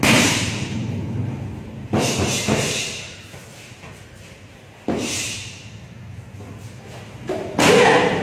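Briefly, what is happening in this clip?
Strikes landing on a hand-held kick pad: about half a dozen sharp slaps and thuds at uneven intervals.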